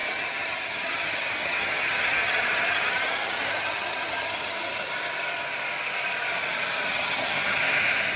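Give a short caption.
Pressure washer running, its motor and pump humming steadily under the hiss of the water spray.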